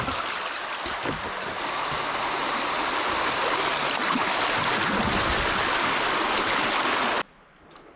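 Rushing water of a shallow river riffle, running fast around a kayak's hull as it drifts down through the current. The water cuts off suddenly about seven and a half seconds in, leaving a quiet stretch with a single sharp click near the end.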